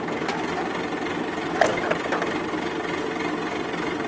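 The diesel engine of an ACE pick-and-carry crane running steadily, with a sharp knock just under two seconds in.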